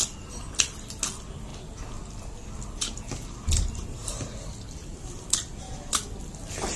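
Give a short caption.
A person chewing and biting crisp fried food close to the microphone.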